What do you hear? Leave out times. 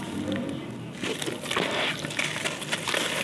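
Wet sandy clay block crumbling and squelching as hands squeeze and mash it into paste in a basin of water, with sloshing and crackling.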